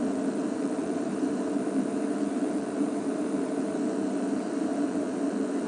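Game-drive vehicle's engine idling with a steady, unchanging hum.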